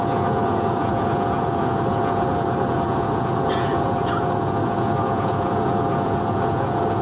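Steady cabin drone of a turboprop airliner on approach with its landing gear down: engine and propeller noise with a steady hum running through it. Two brief, faint clicks come about three and a half seconds in.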